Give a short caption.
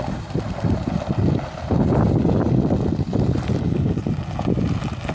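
A 1994 Ford F150's 4.9-litre inline-six pickup drives past on gravel.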